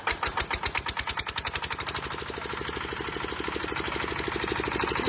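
Single-cylinder diesel engine of a 12 kVA trolley-mounted generator set catching after being hand-cranked. Separate loud firing knocks quicken over the first two seconds, then settle into a steady, fast running beat that slowly grows louder.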